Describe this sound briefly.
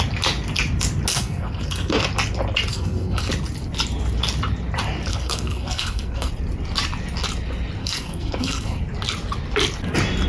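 Two people biting and chewing saucy fried chicken on the bone: a steady run of irregular sharp, wet mouth clicks and smacks.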